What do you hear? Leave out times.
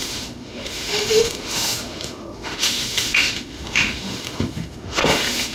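A wooden rolling pin rolling dough between sheets of paper.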